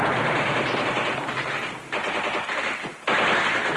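Machine-gun fire in rapid, continuous bursts, broken by two short pauses about halfway through and a little after three seconds in.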